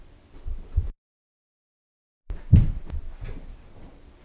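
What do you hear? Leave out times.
Thuds of feet landing on a carpeted floor and hands slapping a wooden coffee table during vaults and spins, a dozen or so irregular impacts.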